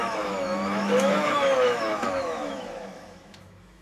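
Bosch stand mixer's motor turning its dough hook through thin pizza-dough batter. About two seconds in it winds down, its whine falling in pitch and fading out as it is switched off.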